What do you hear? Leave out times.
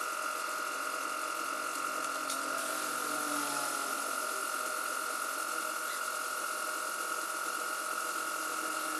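Compressed-air spray gun spraying paint: a steady airy hiss with a constant whistle-like tone running through it.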